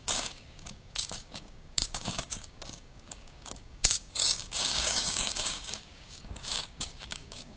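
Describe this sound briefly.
Pakistani coins clinking and jingling as they are picked up, sorted and piled in a hand on a cloth: irregular small metallic clicks throughout.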